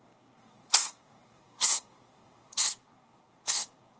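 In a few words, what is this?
cat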